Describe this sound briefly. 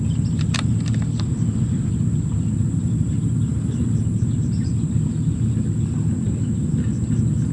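Outdoor field ambience.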